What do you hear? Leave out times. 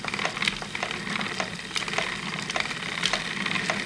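Wooden spinning wheel turning as wool is spun.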